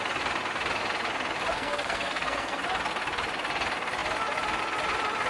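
Escorts Hydra 12 mobile crane's diesel engine running steadily with a rattling clatter. A faint high steady whine joins about three and a half seconds in.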